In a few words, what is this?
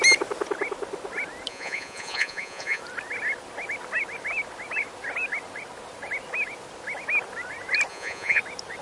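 avocet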